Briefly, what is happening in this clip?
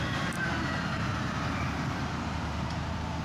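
Farm tractors' diesel engines running as they pull trailers past.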